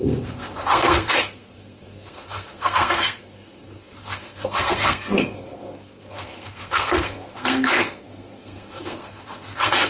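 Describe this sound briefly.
Knife slicing a tomato into rounds on a plastic cutting board.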